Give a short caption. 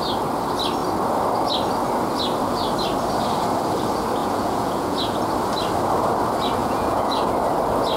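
A small bird chirping.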